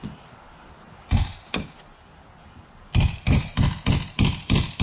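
Hammer blows on a nail in the wall: one hard blow, a lighter one, then a quick run of about eight blows, roughly three a second.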